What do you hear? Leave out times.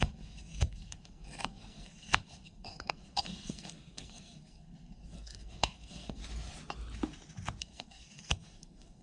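Carving knife slicing through a basswood block.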